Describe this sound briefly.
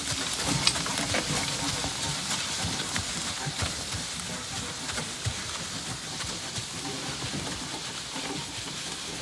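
North Swedish draft horse walking on arena sand while pulling a carriage: soft, uneven hoofbeats with the carriage rolling behind.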